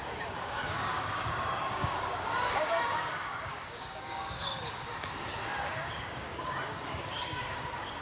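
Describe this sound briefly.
Indoor volleyball play in a large, echoing hall: a steady din of many voices, with thuds of the ball being passed and hit, and sneaker squeaks on the sport court scattered through.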